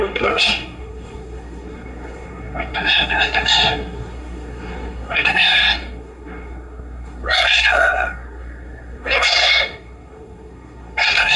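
Rose-ringed parakeet calling: six short, pitched calls that bend in pitch, spaced about two seconds apart.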